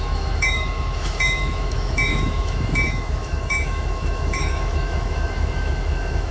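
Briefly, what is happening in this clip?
CSX diesel freight locomotives running with a steady low rumble.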